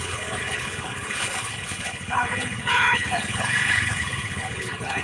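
Outdoor street background of low traffic rumble and faint voices, with a single short vehicle horn toot about halfway through.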